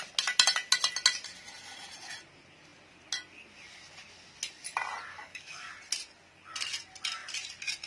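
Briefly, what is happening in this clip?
Steel spoon tapping and scraping against a glass and a steel bowl while thick whipped coffee foam is spooned onto milk.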